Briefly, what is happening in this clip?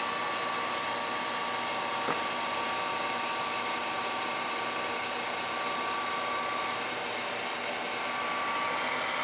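Brown & Sharpe surface grinder running, its wheel grinding the magnetic chuck as the table is traversed by hand.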